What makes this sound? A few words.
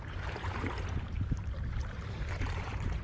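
wind and water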